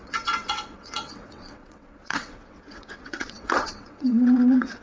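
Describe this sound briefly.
Scissors cutting through packing tape on a small cardboard parcel, with a few sharp snips, and bangles on the cutting hand's wrist clinking and jingling briefly.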